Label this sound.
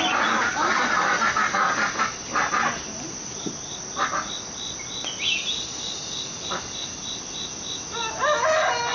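chicken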